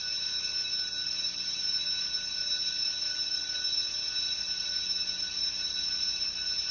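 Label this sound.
school bell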